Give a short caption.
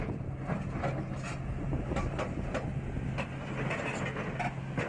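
Caterpillar 336D excavator working with a hydraulic rock breaker: its diesel engine runs under load.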